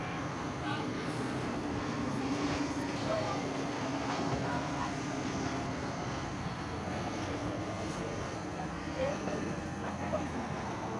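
Indistinct shouts and calls of rugby players and sideline onlookers across an open field, no clear words, over a steady drone that is strongest in the first half.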